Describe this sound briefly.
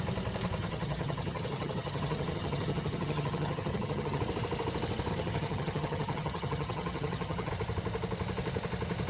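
Engine of a vintage two-wheeled walking tractor running steadily under load as it pulls a plough through the soil.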